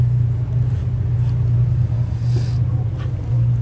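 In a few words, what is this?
hum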